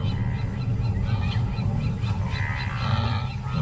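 Wild animal and bird calls over a steady low rumble, with the most prominent call about two and a half seconds in.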